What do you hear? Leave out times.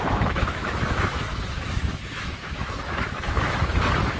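Wind buffeting the microphone over the rush and splash of water around a sailboat under way, rising and falling in gusts.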